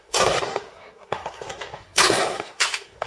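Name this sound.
handgun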